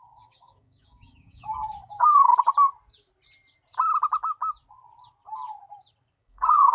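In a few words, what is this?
zebra dove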